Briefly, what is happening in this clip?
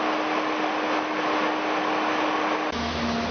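Steady roar of a jet airliner's cabin in flight.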